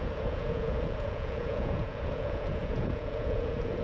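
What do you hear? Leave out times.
Riding noise of a Brompton folding bicycle on a road: wind and road rumble with a steady hum.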